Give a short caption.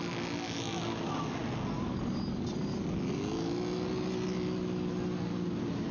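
ATV engines running hard at high revs through deep mud.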